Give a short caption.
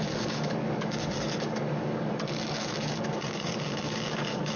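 MIG welder tack-welding mild steel box section: the arc crackles in two short bursts.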